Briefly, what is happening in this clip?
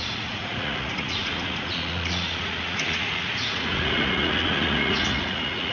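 Steady workshop machinery noise with faint light clicks and taps as small metal parts of a laser cutter's mirror mount are handled.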